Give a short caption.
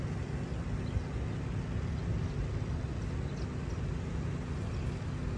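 Steady outdoor road-traffic rumble with a constant low hum underneath.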